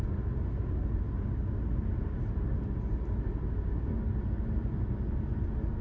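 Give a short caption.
Steady rumble of a car cruising on a highway, tyre and engine noise strongest at the low end.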